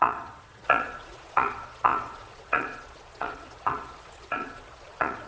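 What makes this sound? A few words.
footsteps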